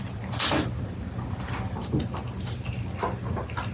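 Prairie dog nibbling basil leaves: faint, scattered clicks and ticks over a near-silent room, with one sharper click about half a second in.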